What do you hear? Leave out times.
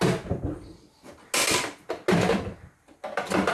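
Irregular clicks, knocks and clatter of hands and a screwdriver handling the plastic casing and metal parts of a CNY E960 embroidery machine as it is taken apart; no motor is running.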